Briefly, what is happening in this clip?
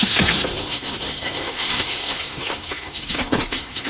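Pigs feeding.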